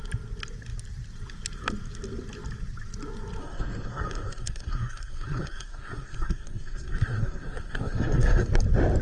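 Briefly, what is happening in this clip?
Muffled underwater water noise.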